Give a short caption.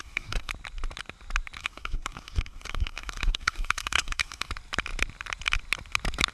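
Dense, irregular crackling and rustling picked up through a mud-spattered action-camera housing as its wearer moves along a muddy course, over a low rumble.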